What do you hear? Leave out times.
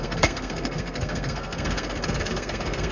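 David Brown RAF aircraft tug's petrol engine idling steadily.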